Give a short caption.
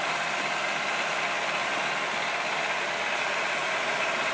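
MTZ-82 tractor's four-cylinder diesel engine running steadily under load while pulling a row-crop cultivator, heard from inside the cab.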